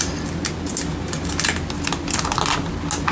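Irregular light clicks and crinkles of a plastic-wrapped laptop being handled in its cardboard box.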